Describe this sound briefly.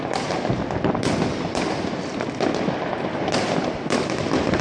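Many fireworks and firecrackers going off across a town at once: a continuous din of distant bangs with frequent sharper cracks on top.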